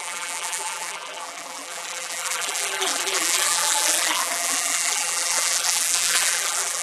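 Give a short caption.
Road traffic: cars passing one at a time over a steady hiss, each a brief rise and fall of tyre and engine noise, about five in all.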